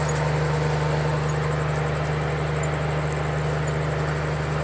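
An engine idling steadily: a low, even hum that does not change, with hiss over it.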